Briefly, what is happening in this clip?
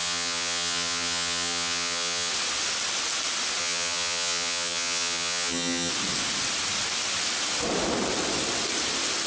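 Steady rain falling, with three claps of thunder.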